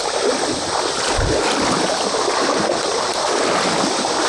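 Wading through a shallow creek: water sloshing and splashing around the legs, swelling with each step about once a second.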